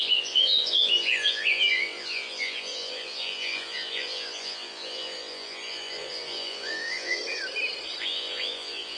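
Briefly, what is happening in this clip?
Many birds chirping and calling in quick, overlapping phrases over a steady, high insect drone.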